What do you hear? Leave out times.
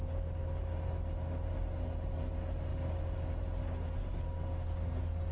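Bobcat skid-steer loader's diesel engine running steadily, heard at a distance.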